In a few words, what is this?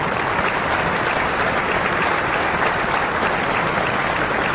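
applause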